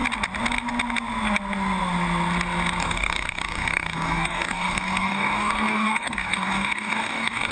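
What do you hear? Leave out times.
Inline-four engine of a 2006 Yamaha YZF-R1 SP sportbike running hard on track, its pitch climbing and falling slowly several times as it accelerates and slows through corners. A steady rush of wind noise runs under it.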